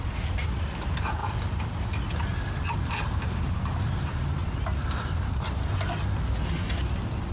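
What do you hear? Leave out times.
Scattered light clicks and knocks of a six-cylinder engine's distributor being wiggled loose and lifted straight up out of the block by hand, its cap and plug wires rattling, over a steady low background hum.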